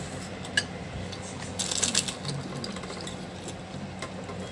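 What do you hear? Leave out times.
Eating with a fork and spoon from a ceramic bowl of noodles: the cutlery clinks and scrapes against the bowl.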